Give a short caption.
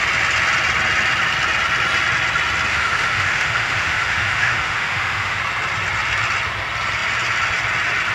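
Sound-decoder diesel engine sound from a pair of HO-scale model locomotives, an Athearn GP15-1 and an Atlas MP15 running SoundTraxx Tsunami2 decoders, played through their small onboard speakers as they run along the track.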